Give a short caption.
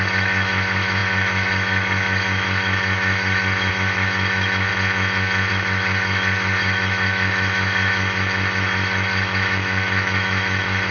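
Equipment of a vacuum glow-discharge chamber running with a steady, loud electrical-mechanical hum: a strong low mains hum under a hissing buzz.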